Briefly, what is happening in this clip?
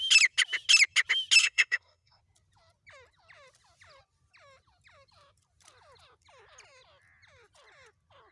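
Grey francolin calling: loud, fast runs of shrill repeated notes in three bouts.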